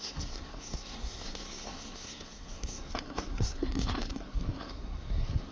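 A swarm of honey bees buzzing in flight around an open hive. A few dull knocks from wooden hive boxes being handled come through the middle, the loudest a little past halfway.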